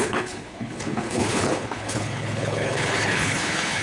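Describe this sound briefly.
Several sharp knocks and clatters as the concrete breaker and its bit are handled.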